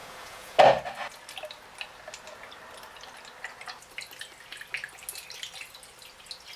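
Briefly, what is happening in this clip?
A hammer striking a steel punch again and again, driving the old wooden handle out of the eye of a club hammer head.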